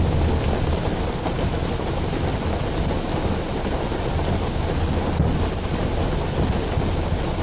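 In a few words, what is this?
fireworks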